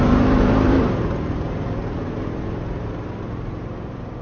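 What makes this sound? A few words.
bus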